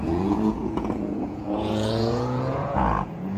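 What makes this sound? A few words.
car engine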